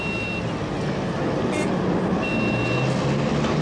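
Busy street noise of motor traffic and a crowd: a steady rumbling wash, with a high steady beep-like tone sounding briefly twice.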